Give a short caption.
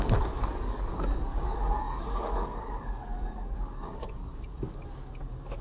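Car driving, heard from inside the cabin: a steady low rumble of engine and tyres on a wet road, with a few sharp knocks.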